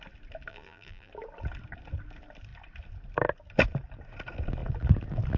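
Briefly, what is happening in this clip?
Sea water sloshing and gurgling, in uneven swells, with a few sharp knocks scattered through it.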